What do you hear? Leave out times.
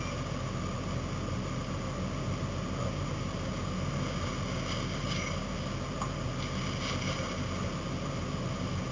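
Off-road 4x4 truck's engine running steadily as the truck churns through a shallow river crossing, with water splashing around its wheels.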